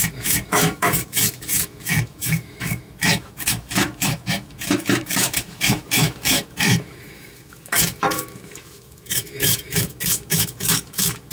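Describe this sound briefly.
Scales being scraped off a striped bass with a metal scraper.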